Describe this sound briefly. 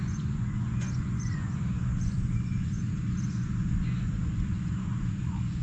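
Birds calling over a steady low rumble.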